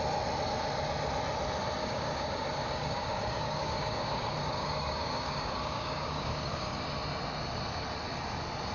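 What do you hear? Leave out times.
Model diesel locomotive running on an HO-scale layout.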